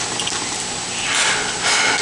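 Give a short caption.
A ring-tailed lemur feeding on willow leaves.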